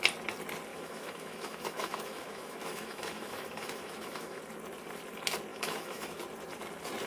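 Blue crabs in coconut milk simmering faintly in a frying pan, with a few light knocks and scrapes of a wooden spoon stirring them.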